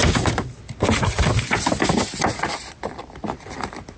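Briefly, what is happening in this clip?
Paper booklet pages and glossy fold-out inserts being handled, turned and unfolded: a rustle and crinkle of paper with scattered light clicks.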